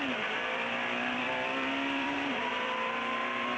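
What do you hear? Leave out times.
In-car sound of an Alfa Romeo 156 Super 2000 touring car's 2.0-litre four-cylinder race engine at full throttle.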